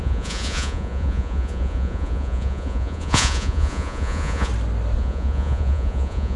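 A foil-covered aluminium baking pan is lifted out of an oven and set down on a countertop: brief foil rustles and a sharp click or clatter, with one louder knock near the end. A steady low hum runs underneath.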